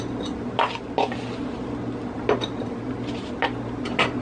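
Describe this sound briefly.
Metal spoon clicking and scraping in a plastic bowl as dry powdered seasoning is scooped out.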